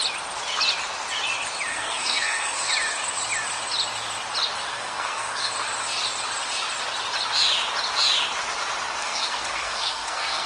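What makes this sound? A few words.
bird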